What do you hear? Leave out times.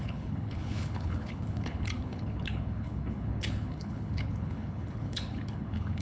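Close-up mukbang eating sounds: biting and chewing lechon rib meat off the bone, with wet mouth smacks and scattered sharp clicks, over a steady low hum.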